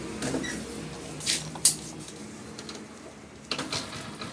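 A few scattered clicks and knocks as a Hero Honda CD Deluxe motorcycle is handled at its fuel tank and handlebar. The sharpest click comes a little before one and a half seconds in.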